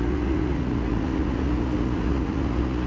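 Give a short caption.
CFMoto 450SR's parallel-twin engine running at steady cruising revs under road and wind noise, heard from the saddle.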